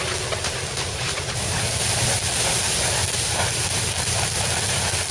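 Burning steel wool crackling and sizzling, a dense run of fine crackles over a steady hiss that grows stronger about one and a half seconds in.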